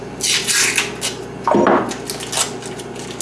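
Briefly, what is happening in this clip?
Butter wrappers rustling as sticks of butter are unwrapped and broken up by hand.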